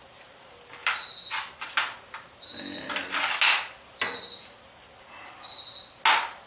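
Hammer striking the steel tine bolt and hub on a rear-tine tiller's axle: about seven irregular metal knocks, the loudest about three and a half seconds in, with a short scrape just before it, knocking a rusted tine bolt through.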